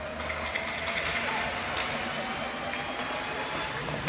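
Hockey skate blades scraping and gliding on rink ice, a steady hiss in an echoing hall.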